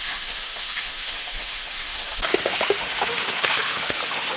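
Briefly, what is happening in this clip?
Small waterfall trickling and splashing down a wet rock face.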